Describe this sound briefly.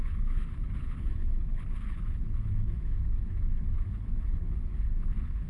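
Car driving slowly at low engine speed, heard from a camera mounted on the outside of the car, with a heavy, steady wind rumble on the microphone.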